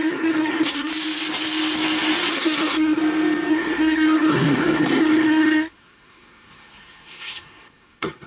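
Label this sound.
welding and grinder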